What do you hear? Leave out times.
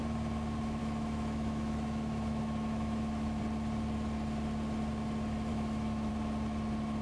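Piper Turbo Arrow's turbocharged six-cylinder engine and propeller droning steadily in cruise, heard inside the cabin.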